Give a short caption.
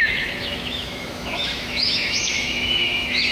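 Birds singing.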